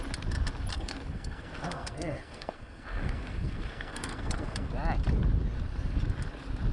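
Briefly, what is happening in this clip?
Mountain bike riding down a dirt singletrack.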